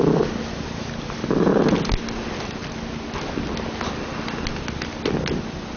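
Domestic cat purring in three short spells, at the start, about one and a half seconds in and near the end, with a few faint sharp clicks between, as kittens suckle at their mother.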